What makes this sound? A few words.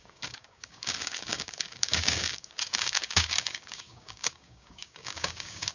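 plastic wrapper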